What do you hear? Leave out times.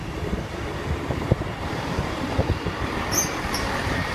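East Midlands Trains diesel multiple unit passing slowly at close range.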